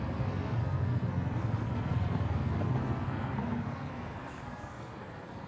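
Car engine and tyre rumble, with road noise, as a car pulls in and slows to a stop, growing quieter over the last couple of seconds. A steady phone ringing tone begins near the end.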